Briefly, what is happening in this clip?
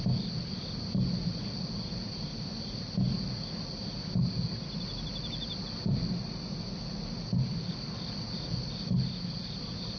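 Distant fireworks booming.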